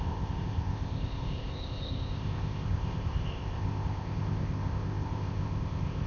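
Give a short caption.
Steady rumble of a 700 series Shinkansen running at speed, heard from inside the passenger cabin, with a faint whine that slowly rises in pitch.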